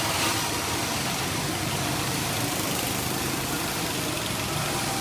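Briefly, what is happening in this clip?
Several go-kart engines running together in a steady drone, their notes rising and falling slightly as karts drive past.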